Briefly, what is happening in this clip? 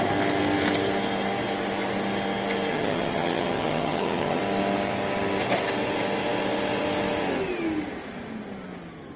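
Hoover Elite Rewind Plus upright vacuum cleaner running steadily on a hard floor, with a few sharp clicks and rattles as it sucks up pieces of cereal.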